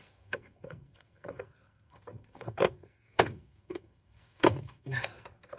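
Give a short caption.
Hard plastic clicks and knocks from a truck's fuse and relay box as relays and fuses are handled and its plastic lid is snapped shut, with rustling of hands and cable between them.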